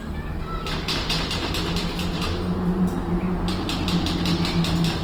Athens. Fixing a balcony baffle - 05.05.2010
Kolonaki, May 2010